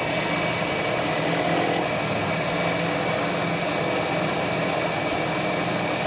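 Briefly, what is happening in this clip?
CNC milling machine's spindle running at speed as a small end mill cuts a thin aluminium plate: a steady whine made of several high tones over the hiss of the cut.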